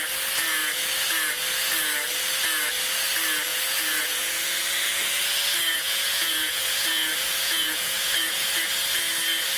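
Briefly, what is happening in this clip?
Angle grinder with a 60-grit wheel grinding a wooden cane handle, its motor tone wavering as the wheel bears on the wood.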